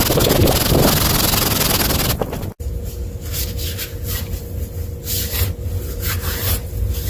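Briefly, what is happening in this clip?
Aluminium cylinder head of a Kawasaki FH721D V-twin being lapped.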